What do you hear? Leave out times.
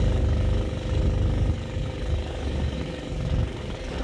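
Mud Skipper Twister mud motor with a worn-out 5 hp single-cylinder engine running steadily under load, pushing a flat-bottom jon boat.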